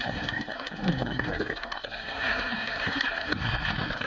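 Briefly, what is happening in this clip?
Sea water sloshing and gurgling around a camera while snorkelling, a muffled, churning noise that rises and falls.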